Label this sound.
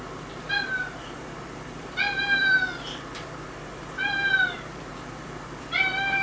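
cat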